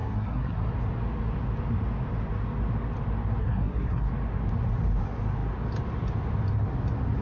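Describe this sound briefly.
Road noise heard from inside a moving car: a steady low rumble of tyres and engine.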